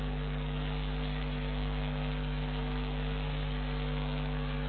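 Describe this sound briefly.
Steady electrical mains hum with an even hiss, unchanging throughout: interference picked up in the webcam's audio.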